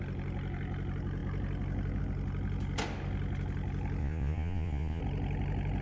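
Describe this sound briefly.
2019 Dodge Charger Scat Pack's 392 (6.4-litre) HEMI V8.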